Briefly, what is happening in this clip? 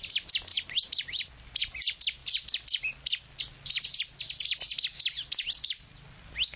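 Bar-winged prinia (ciblek) singing energetically.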